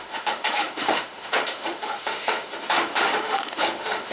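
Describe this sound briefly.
Hands handling a microwave oven: a run of irregular light clicks, taps and rubbing against its casing and door.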